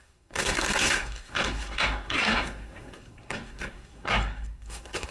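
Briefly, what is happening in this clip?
A deck of tarot cards shuffled by hand.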